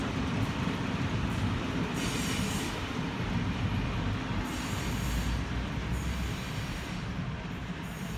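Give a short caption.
A freight train rolling steadily past: a dense rumble of wheels on rails.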